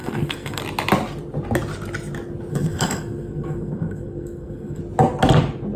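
Hands handling a clear plastic spool of monofilament fishing line: scattered light clicks and rustles as line is pulled off the spool, the loudest about five seconds in, over a faint steady hum.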